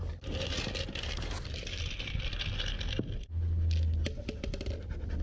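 A Siberian husky panting while ice cubes rattle in a paper cup and clatter out in a quick run of clicks about three and a half seconds in.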